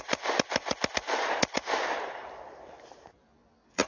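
Glock 29 10mm pistol bump fired: a rapid string of about a dozen shots in under two seconds, with the echo dying away over the following second and a half.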